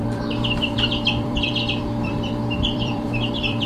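A brood of young gamefowl chicks peeping continuously, many short high cheeps in quick succession, over a steady low hum.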